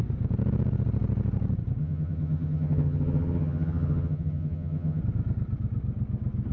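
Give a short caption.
Triumph Scrambler 1200 XC's 1200 cc parallel-twin engine.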